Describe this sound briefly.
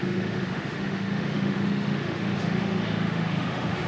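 Motor vehicle engines over a steady hiss, which the title suggests is rain.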